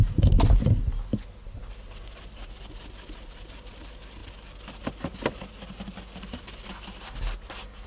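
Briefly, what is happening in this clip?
A soft shaving brush rubbed and flicked over the plastic slats and trim of a car's rear air vent: a dry brushing full of small clicks, dusting it out before vacuuming.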